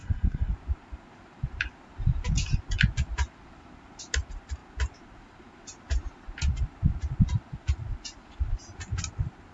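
Computer keyboard typing: irregular clusters of short keystroke clicks, each with a soft low thud.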